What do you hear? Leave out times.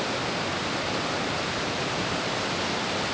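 Fast-flowing river water rushing, a steady, even rush with no breaks.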